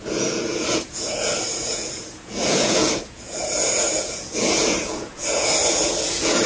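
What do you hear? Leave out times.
Hands rubbing and tousling freshly dyed, damp hair.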